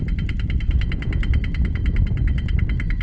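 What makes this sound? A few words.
pile driver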